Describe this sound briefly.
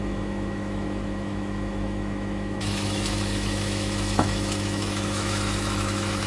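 Induction cooktop humming steadily with a thin high whine.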